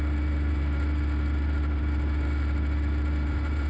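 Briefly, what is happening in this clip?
A John Deere 1026R compact tractor's three-cylinder diesel engine runs steadily while the tractor drives along, heard close up from the operator's seat.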